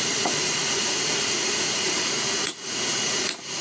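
Two sharp hammer strikes on a small hand-held steel punch, cutting crescent marks into a wooden board, about a second apart near the end. A fainter knock comes about half a second in, over a steady background hiss.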